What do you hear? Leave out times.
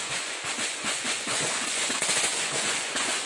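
Gunfire: a dense, sustained crackle of many shots in quick succession.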